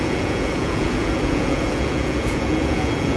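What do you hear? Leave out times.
Hong Kong double-decker tram running along its street tracks, heard from on board: a steady low rumble of wheels on the rails.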